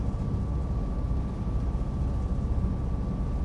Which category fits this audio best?
Soundscapes > Indoors